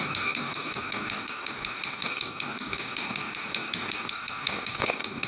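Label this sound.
toy gears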